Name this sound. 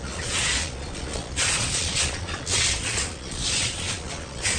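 spoon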